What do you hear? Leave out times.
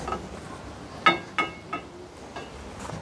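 Outdoor ambience.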